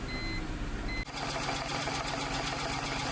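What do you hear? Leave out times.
BMW M52TU inline-six starting and running, heard first from inside the cabin with a few short dashboard beeps.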